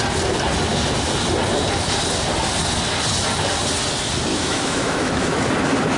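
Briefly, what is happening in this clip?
Passenger train running along the track, heard from aboard: a steady rumble and hiss of wheels on rails with light rail clatter.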